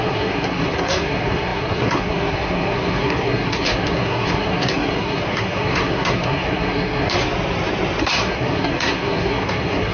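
A steady low hum with about ten sharp clicks and ticks at irregular intervals, the loudest one a little past the middle.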